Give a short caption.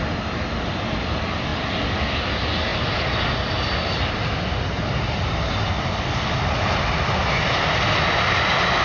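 Boeing 747-8's four jet engines on landing: a broad rushing jet noise that swells to its loudest around touchdown.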